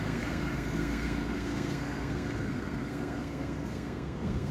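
Steady mechanical rumble with a faint high whine held above it, like an engine running nearby.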